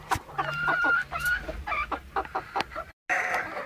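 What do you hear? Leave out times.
Chickens.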